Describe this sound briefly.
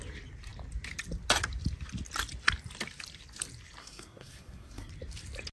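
Water splashing and dripping in a metal washbasin as hands scoop and rub bath water over a baby monkey, in small irregular splashes with a few louder sloshes.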